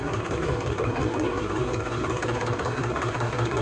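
Tractor diesel engine idling steadily just after starting, with an even low pulsing. It is heard from inside the closed, sound-damped AC cabin, where the engine comes through as very little sound.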